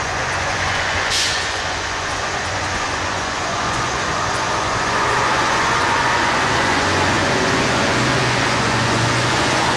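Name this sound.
fire engine siren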